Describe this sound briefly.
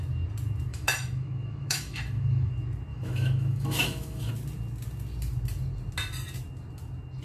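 Spatula scraping and clanking against a wok while stir-fried rice noodles are scooped onto a plate, about six sharp strikes spread out over a steady low hum.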